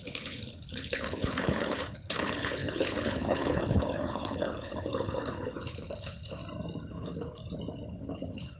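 Water poured from a steel pot into a plastic bottle, running out through holes in the bottle's side and splashing into a steel plate. A single knock about three and a half seconds in.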